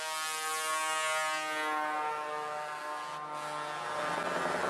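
Truck air horn blowing several notes in turn, each a held chord that steps to a new pitch about every second. Engine and road noise from the passing trucks grows near the end.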